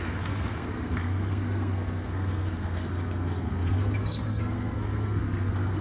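A single brief, high-pitched animal squeak about four seconds in, rising then dropping in pitch, over a steady low background rumble.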